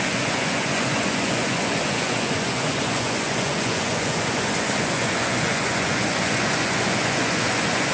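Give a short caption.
Small waterfall cascading steadily over rock ledges: a constant, even rush of falling water.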